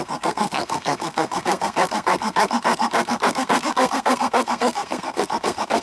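Small hand saw cutting a rounded notch into a small wooden board made from a branch: quick, even back-and-forth rasping strokes.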